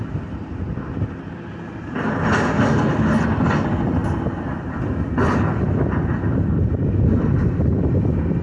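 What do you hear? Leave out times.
Tracked demolition excavator running as its grapple drags and crunches through metal and concrete rubble. Louder scraping, clattering surges come several times.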